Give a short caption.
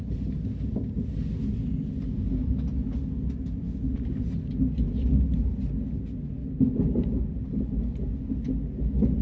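KTX high-speed train running on the rails, a steady low rumble heard from inside the passenger cabin, with occasional faint clicks and knocks.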